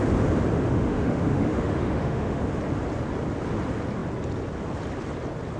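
Seashore ambience: small waves washing onto a pebbly beach, with wind, a steady rushing noise that is loudest at the start and slowly fades.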